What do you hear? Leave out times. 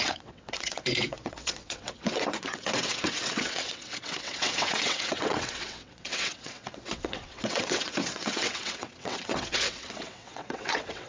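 Sealed trading-card boxes being opened by hand: plastic wrapping and foil card packs tearing, crinkling and rustling in irregular spurts, with short crackles and light taps.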